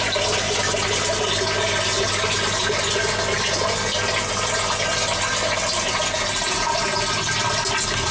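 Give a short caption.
Water trickling and dripping through a hydroponic growing system, over a steady low hum.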